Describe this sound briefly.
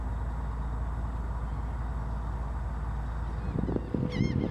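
Steady low rumble with a few faint bird chirps.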